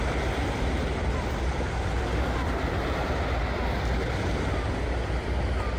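Small Mediterranean waves washing onto a sandy beach: a steady wash of surf with a low rumble underneath.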